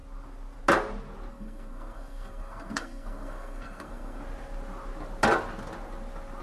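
Sheet-metal fender panel being rolled through an English wheel, a quiet rolling with a faint steady hum, broken by two sharp metallic clanks with a brief ring, about half a second in and again past the middle, and a lighter tick between them.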